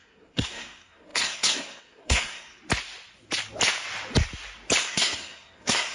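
Buckskin Florida cow whip cracking repeatedly: about a dozen sharp cracks, some in quick pairs, each with a short fading echo.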